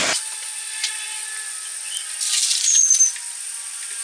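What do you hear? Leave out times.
Water boiling in a small saucepan over a gas burner, with an egg cooking in it. A steady hiss.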